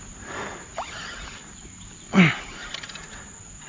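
Steady high-pitched drone of summer insects such as crickets, with one short, loud sound about two and a half seconds in whose pitch falls steeply.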